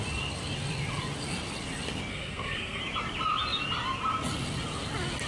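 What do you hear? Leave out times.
Dawn chorus of many birds singing and calling over one another in a dense, continuous twitter, faint overall.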